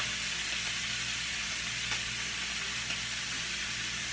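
Ground meat sizzling steadily in a skillet on the stove, with a few light clicks of a spatula scraping meat off a mesh strainer back into the pan.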